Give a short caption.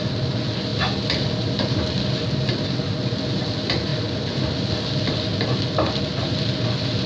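Fried rice sizzling in a wok over a high flame while a wooden spatula stirs, scrapes and tosses it, with scattered light knocks of the spatula against the pan.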